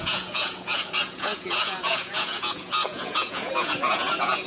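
A flock of flamingos calling: many short honks in quick succession, overlapping one another.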